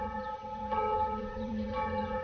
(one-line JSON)
{"title": "lech, arlberg, church bells", "date": "2011-06-06 10:30:00", "description": "In the early afternoon, the church bells of the old village church recorded in the church surrounding graveyard in winter.\nUnfortunately some wind disturbances.\ninternational soundscapes - topographic field recordings and social ambiences", "latitude": "47.21", "longitude": "10.14", "altitude": "1446", "timezone": "Europe/Vienna"}